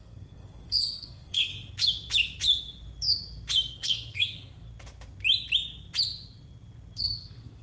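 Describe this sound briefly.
Male konin (kolibri ninja) sunbird singing.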